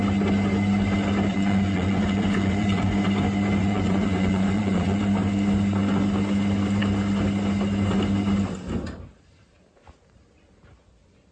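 Front-loading washing machine in the main wash of a Cotton Eco 40 cycle: the drum motor runs with a steady hum while wet, soapy laundry tumbles in the drum. The drum stops about eight and a half seconds in and the sound falls away suddenly.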